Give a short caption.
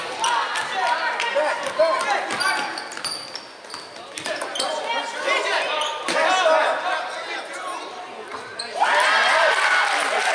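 A basketball being dribbled and bounced on a hardwood gym floor during play, with players and spectators shouting, echoing in a large gym.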